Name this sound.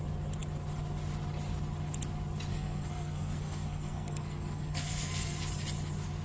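hum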